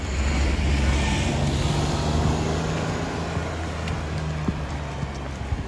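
A motor vehicle passing close by. Its engine hum and tyre noise swell about half a second in, then slowly fade.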